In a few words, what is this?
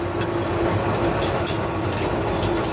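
machine shop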